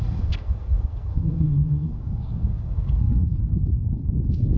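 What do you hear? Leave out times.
Low, fluctuating rumble of wind and handling noise on the camera microphone while walking across snow.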